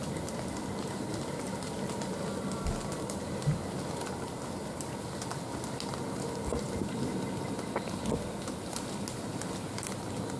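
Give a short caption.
Light rain pattering on dry fallen leaves and gear: a soft steady hiss with scattered drop ticks and a few sharper clicks.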